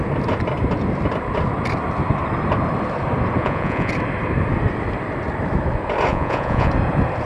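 Distant Eurofighter Typhoon's twin EJ200 turbofans running at taxi power: a steady rumbling noise with a faint whine that swells through the middle.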